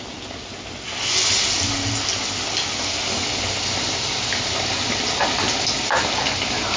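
Besan-battered potato chop dropped into hot mustard oil in a kadai: a sudden sizzle starts about half a second in, then settles into steady frying, with a few light clicks near the end.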